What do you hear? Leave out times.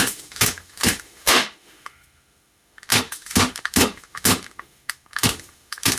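Steel pizza cutter hacking at a grapefruit on a kitchen countertop.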